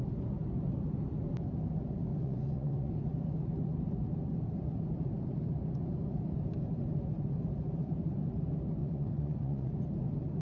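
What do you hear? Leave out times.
Airliner cabin noise in flight: a steady low rush of engine and airflow noise.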